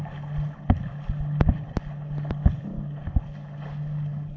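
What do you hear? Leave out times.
Swimming-pool water lapping and sloshing against a waterproof camera case at the surface, with frequent irregular sharp taps of water striking the case, over a steady low hum.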